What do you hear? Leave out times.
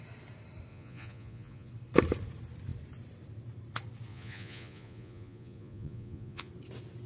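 Hand pruning shears snipping through grape-cluster stems.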